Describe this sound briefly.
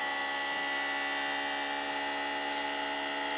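Omron NE-C801KD compressor nebulizer running with a steady electric hum.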